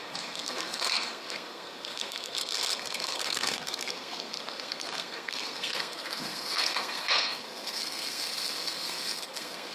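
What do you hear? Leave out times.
Clear hard-plastic packaging and a small plastic MP3 player being handled and set down on a wooden table: irregular clicks, taps and crinkling rustles, with louder bursts of crinkling now and then.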